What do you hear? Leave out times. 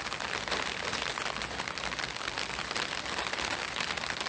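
Steady spring rain falling through woodland onto a wet boardwalk: an even hiss of drops.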